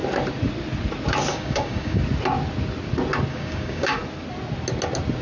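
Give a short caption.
Scattered metallic clicks and taps of a spanner working the pressure bolt on an agarbatti making machine, over a low steady hum.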